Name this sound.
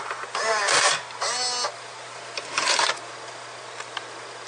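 VCR mechanism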